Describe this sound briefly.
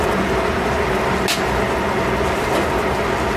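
Chicken pieces sizzling in a stainless steel pan, a steady hiss over a faint hum.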